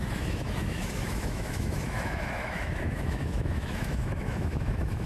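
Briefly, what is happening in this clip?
Container wagons of a fast freight train passing close by: a loud, steady rush and rattle of wheels on the rails, with wind buffeting the microphone.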